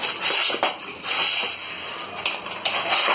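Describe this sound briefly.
Handling a tape-wrapped parcel: rustling and scraping of the plastic wrap and packing tape.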